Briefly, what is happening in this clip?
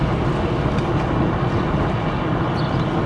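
Car driving on a rough village road, heard from inside: a steady low road and engine rumble.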